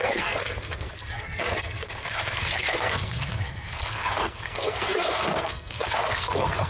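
Muddy water sloshing and splashing in irregular bursts as bare feet wade through a shallow pool. The sound cuts off sharply near the end.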